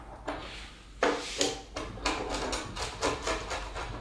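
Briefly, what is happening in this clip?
A pizza cutter wheel rolling through a thin, crisp pizza crust on a wooden board.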